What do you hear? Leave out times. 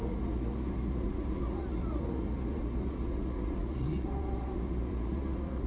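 Steady engine and road noise inside the cabin of a Subaru STI on the move.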